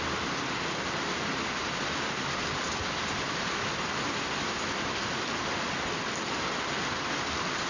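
Steady rain ambience: an even hiss of falling rain, with a few faint, sharper drop ticks about three seconds in and again a little after six seconds.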